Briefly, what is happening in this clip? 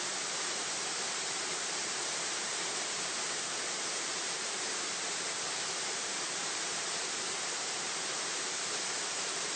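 Waterfall plunging into a rock pool: a steady, loud rush of falling water with a bright hiss, unchanging throughout.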